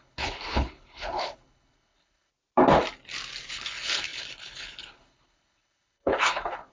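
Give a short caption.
Packaging of new lights being opened and handled: scattered knocks and clicks.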